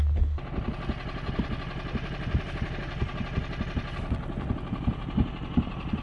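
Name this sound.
boat engine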